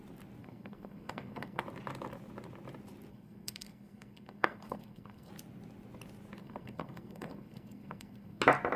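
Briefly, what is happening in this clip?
Small metal clicks, taps and scrapes as a brass lock cylinder is taken apart with a thin metal tool and handled.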